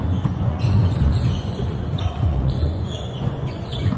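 Volleyball rally on a wooden sports-hall court: several short, sharp hits and footfalls scattered through, over a steady low rumble of the large hall.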